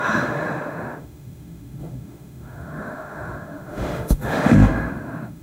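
A person breathing, three slow breaths each about a second long, with a sharp click and a low thump during the third.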